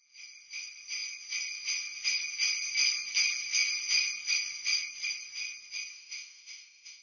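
Sleigh bells shaken in a steady rhythm, about three shakes a second, swelling in and then fading away.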